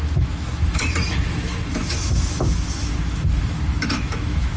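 A handful of light, irregular clicks and taps from a C-clamp valve spring compressor working against a VW cylinder head as a valve spring and cup are pressed down to fit the keepers.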